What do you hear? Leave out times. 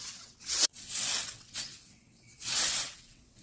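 A grass hand broom sweeping a bare dirt yard.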